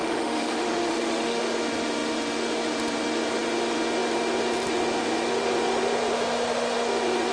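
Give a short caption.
Electric motor and propeller of a LiPo-powered FPV model airplane running steadily in flight, heard from a microphone on board: a constant pitched hum with a wavering rush of wind over the airframe.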